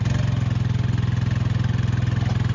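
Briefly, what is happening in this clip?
A small engine running steadily at a low, even note.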